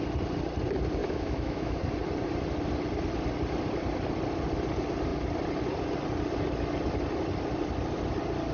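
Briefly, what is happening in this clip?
Small motorbike engine running steadily while being ridden at low speed, with a steady hum and a low rumble.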